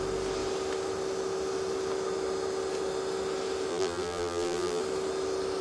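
A steady, even-pitched electrical hum, with a few faint light clicks.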